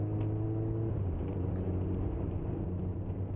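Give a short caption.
Motorcycle engine running while riding, with wind rushing over the microphone.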